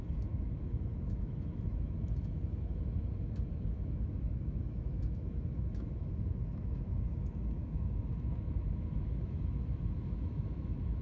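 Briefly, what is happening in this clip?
Steady cabin noise of an Airbus A320-200 on approach, heard from inside the cabin: a constant low rumble of engines and airflow with a faint steady hum over it.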